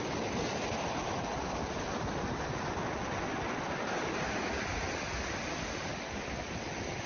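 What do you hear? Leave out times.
Ocean surf breaking on a sandy beach, the wash rising and falling in slow swells, with wind rumbling on the microphone.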